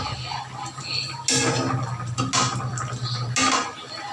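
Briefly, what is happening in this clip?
Metal ladle scooping and pouring coconut milk over fish in a metal pan.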